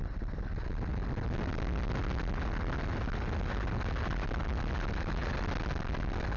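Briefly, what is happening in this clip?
Loud wind buffeting on the onboard camera microphone of a multi-propeller RC plane in fast flight, mixed with the plane's motors and propellers.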